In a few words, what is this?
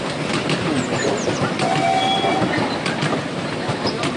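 miniature train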